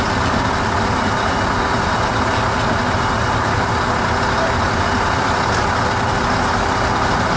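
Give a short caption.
Heavy diesel truck engines idling steadily.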